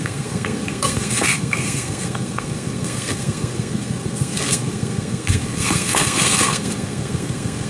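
Hands handling statue parts and the cape: a few light clicks and clinks, the sharpest a little after one second. About five seconds in there is a dull knock, followed by a second of rustling clatter, all over a steady low hum.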